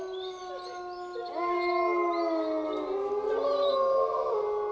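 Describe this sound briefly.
A pack of wolves howling together: several overlapping long calls that rise and fall in pitch.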